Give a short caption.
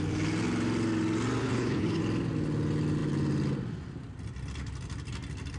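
Lifted Chevy mud truck's naturally aspirated LS V8, a 6.0 iron block stroked to 402, revving hard as the truck drives, its pitch climbing and falling with the throttle.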